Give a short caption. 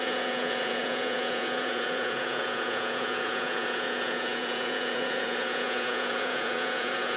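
Maharaja mixer grinder motor running steadily at full speed, its small stainless steel jar dry-grinding cumin seeds into a fine powder.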